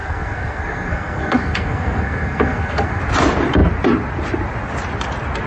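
Scattered clicks and knocks from a hand grease gun being worked at the grease fitting of a band wheel hub on a sawmill, packing the wheel bearing with grease. The loudest knock comes a little past the middle, with another just after it.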